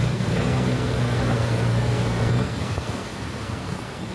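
Boat engine running with a steady low hum that drops away about two and a half seconds in, leaving a quieter steady rush of noise.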